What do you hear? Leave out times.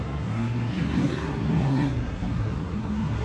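Street traffic: a motor vehicle passes close by.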